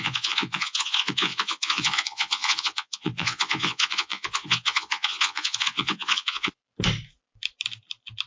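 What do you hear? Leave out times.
Typing on an Akko 3108 V2 mechanical keyboard with Akko blue switches.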